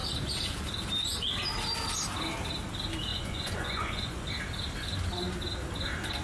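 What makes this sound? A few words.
bird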